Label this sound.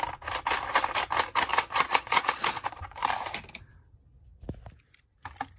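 toy crane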